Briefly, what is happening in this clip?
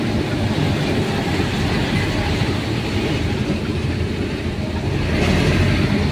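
Steady low rumble of a truck's diesel engine and road noise heard from inside the cab as it drives slowly.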